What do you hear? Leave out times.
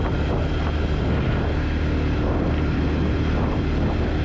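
Quad bike (ATV) engine running steadily at an unhurried riding pace, a constant low drone.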